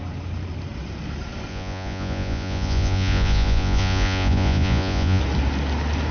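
Volvo 940 estate car's engine running as the car pulls away and drives past at low speed, a steady low hum that grows louder about two and a half seconds in and eases off a little as it moves away.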